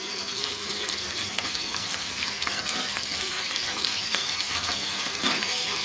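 Ghee sizzling steadily in a karahi, a steady hiss, as cardamom pods are cracked and dropped into the hot fat.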